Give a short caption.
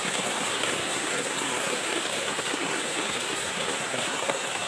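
Floodwater rushing.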